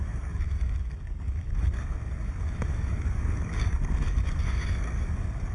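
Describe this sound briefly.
Wind from paraglider flight buffeting the pilot's camera microphone.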